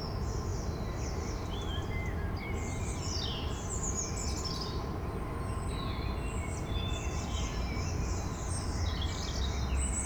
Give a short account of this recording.
Early morning city noise. Bird songs and distant tramway. Bruit de fond citadin au petit matin. Chants d’oiseaux et tramway lointain.